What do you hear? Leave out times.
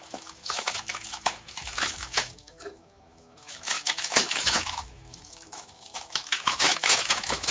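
Brown wrapping paper and a clear plastic bag crinkling and rustling in bursts as they are pulled back by hand, with brief pauses between handfuls.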